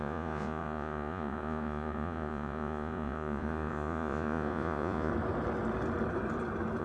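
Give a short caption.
Cuisinart electric egg cooker running, with water boiling and steaming under its stainless steel dome: a steady, unbroken rumble.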